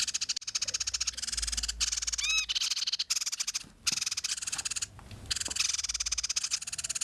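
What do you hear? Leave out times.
Several young caged songbirds calling in a rapid, buzzy, high-pitched chatter that runs almost without break, with only brief pauses.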